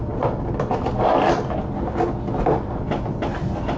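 Cardboard box being handled: rubbing and sliding with a few light knocks, the sharpest about two and a half seconds in.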